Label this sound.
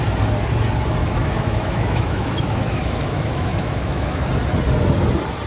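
tractor engine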